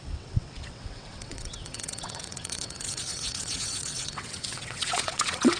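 A few light knocks in the canoe, then a hooked redear–bluegill hybrid sunfish splashing at the surface beside the boat as it is pulled in.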